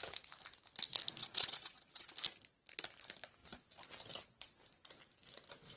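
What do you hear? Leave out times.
Foil wrapper of a Pokémon booster pack crinkling and tearing as it is worked open by hand, in irregular crackling bursts with short pauses.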